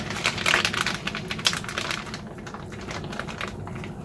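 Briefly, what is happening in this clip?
Plastic zipper freezer bags crinkling and rustling as they are handled, filled with steaks and pressed shut along the zip seal, in irregular bursts.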